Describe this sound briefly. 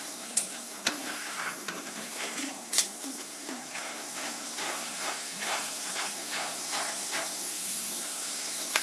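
Peanuts and fried gram deep-frying in hot oil in a wire mesh frying basket: a steady sizzle, with frequent clicks and scrapes as a perforated metal ladle stirs them against the mesh.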